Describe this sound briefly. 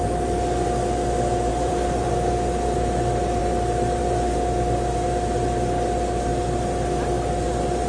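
Sandblasting in a Rayzist 2034 VXA sandcarving cabinet: the blast nozzle hisses with compressed air and abrasive as it etches a masked wine glass.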